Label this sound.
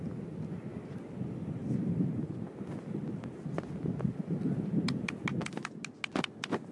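wind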